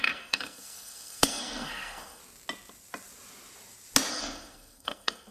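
Hammer blows on a handled blacksmith's top tool held against red-hot steel on the anvil. A cluster of quick knocks comes at the start, then two hard strikes about a second and a half and about three and a half seconds in, with lighter knocks between.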